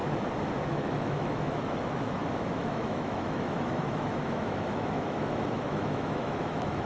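Steady, unbroken rushing of a cheese store's cooling and ventilation fans.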